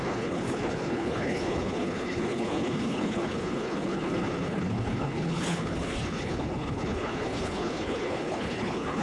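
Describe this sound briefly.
Container freight train rolling steadily past, its wagon wheels clattering over the rails, with a faint wheel squeal now and then.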